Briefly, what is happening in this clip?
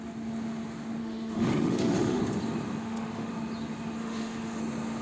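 Steady electric hum of powered ferry-terminal machinery running as the boom barrier at the vehicle ramp is operated and raised.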